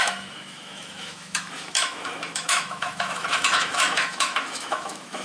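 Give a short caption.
Metal clinks and clicks of an exhaust header pipe, its flange bolts and hand tools being fitted onto the engine's cylinder head.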